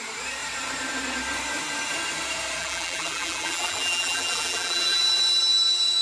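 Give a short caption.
Drill-powered homemade bandsaw cutting through a rectangular steel tube: the steady whine of the cordless drill and running blade over the hiss of the cut, growing gradually louder.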